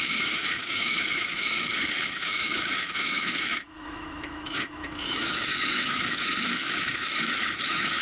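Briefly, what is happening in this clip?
Gouge cutting into a spinning pine blank on a wood lathe, peeling off long shavings.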